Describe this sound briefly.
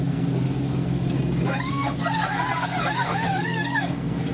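NASCAR Xfinity Series stock-car V8 engines running during a pit stop.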